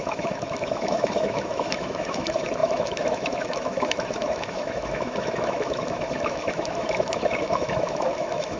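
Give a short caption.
Underwater ambience picked up by a camera in a waterproof housing.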